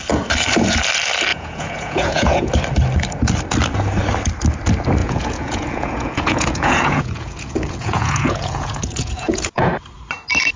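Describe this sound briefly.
Close-miked kitchen sounds cut together in short takes: wet stirring and scraping of thick cheesy pasta and sauce, with utensils clinking and knocking against the pots and bowls.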